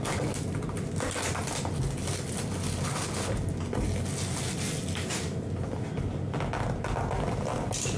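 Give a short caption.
A cardboard trading-card box being unwrapped and opened by hand.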